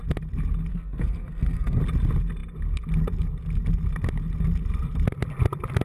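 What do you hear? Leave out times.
Mountain bike ridden over a rough forest trail, heard from a camera mounted on the bike.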